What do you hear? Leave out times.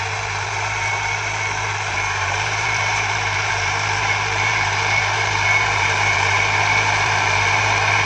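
Diesel tractor engine running under load while pulling a disc harrow through the soil, growing steadily louder as it draws near.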